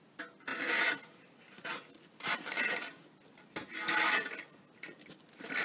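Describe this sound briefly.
Screed beam dragged in short back-and-forth strokes across the screed bars, scraping and leveling bedding sand that is chunky from the cold.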